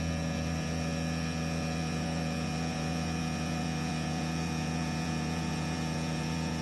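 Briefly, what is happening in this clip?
CNC machine spindle running steadily as its tool cuts a circular cutout in a flat sheet under water coolant jets: a constant mechanical whine with many held tones over an even hiss.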